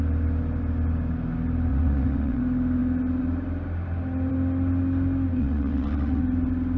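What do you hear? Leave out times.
Single-deck bus running on the road, heard from inside the passenger cabin.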